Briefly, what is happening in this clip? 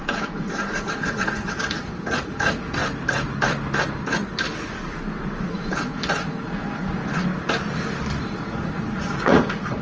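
Hand work at a bench on a small welded metal part.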